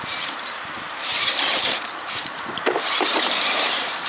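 Bogger RC rock crawler's electric drivetrain whirring in two bursts as it climbs a boulder, with its tyres scrabbling and a few sharp knocks on the rock about three seconds in.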